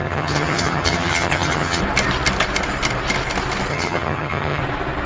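Industrial lockstitch sewing machine stitching a fabric bag strap: a rapid run of needle clicks from about half a second in to about four seconds in, over a steady low hum that continues throughout.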